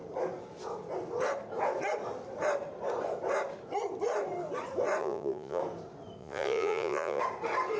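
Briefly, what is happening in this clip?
Shelter dogs barking and yipping almost without pause, with a few short lulls.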